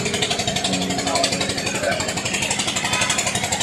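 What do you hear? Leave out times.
A small engine running steadily with a rapid, even pulse.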